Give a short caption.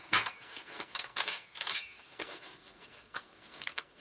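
A run of metallic clicks and clacks as the rifle is handled and readied.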